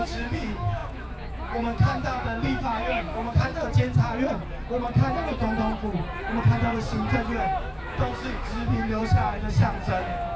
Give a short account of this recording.
University students occupied the Executive Yuan, Binaural recordings